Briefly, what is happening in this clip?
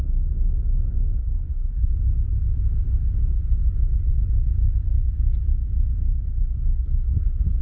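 Steady low rumble of wind buffeting the microphone on the open deck of a car ferry under way, with the ship's engines droning beneath.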